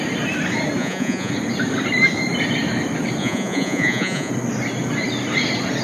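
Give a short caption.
Rainforest ambience: a steady high-pitched insect drone with many birds calling in short, scattered chirps, over a low steady rushing background.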